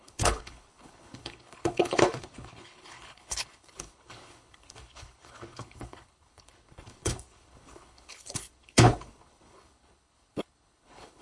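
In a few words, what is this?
handling noise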